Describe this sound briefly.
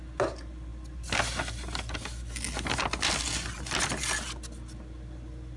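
Paper takeout bag and food wrappers rustling and crinkling in irregular bursts as hands rummage inside and shift the wrapped food and lidded coffee cups, with sharp clicks and taps between the bursts. A low steady hum runs underneath.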